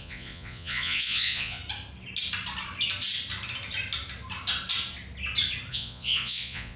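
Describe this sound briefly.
Budgerigars chattering: a run of short, high squawks and chirps with brief gaps between them.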